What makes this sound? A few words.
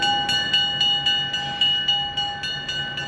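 crossing bell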